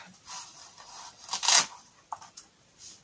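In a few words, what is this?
velcro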